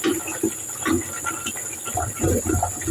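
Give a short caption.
Cooking utensils knocking and clicking on cookware: a wooden spatula stirring and tapping in a frying pan.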